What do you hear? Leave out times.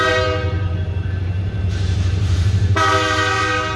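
A BNSF diesel freight locomotive approaches, its engine giving a steady low rumble.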